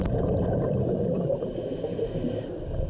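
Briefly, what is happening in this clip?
Scuba regulator exhaust bubbles heard underwater.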